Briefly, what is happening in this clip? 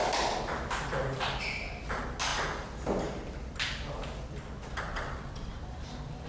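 Table tennis rally.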